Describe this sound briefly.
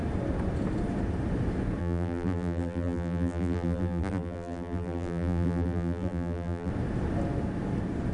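Steady cabin noise of a Boeing 787-10 descending on approach, heard from a window seat: engine and airflow noise from its Rolls-Royce Trent 1000 engines.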